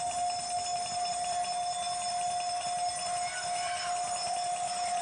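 Last-lap bell rung rapidly and without pause for several seconds, one steady ringing tone, signalling the final lap of the race.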